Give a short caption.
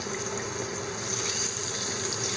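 Hot oil sizzling and crackling steadily around opened horse mackerel deep-frying in a frying pan, with scattered small pops.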